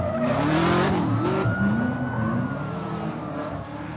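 Jeep engine revving hard, its pitch rising and falling, as it spins donuts on pavement with tire noise and a long, drawn-out tire squeal.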